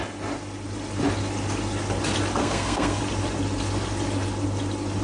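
Chicken, potato and capsicum curry bubbling in a wok while a spatula stirs it, with a sharp knock of the spatula against the pan about three seconds in. A low steady hum runs underneath.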